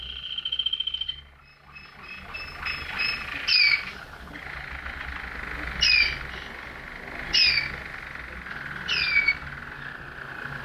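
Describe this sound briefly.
Malinois (Waterslager) canaries singing.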